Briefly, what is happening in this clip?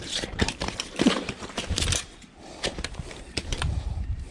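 Rustling and clicking of a fishing backpack and gear being handled by hand.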